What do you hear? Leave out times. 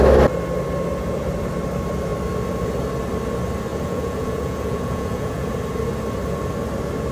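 Steady electrical hum and fan noise from a homemade 24 V to 220 V sine-wave inverter carrying about 650 W of load, with a faint steady whine.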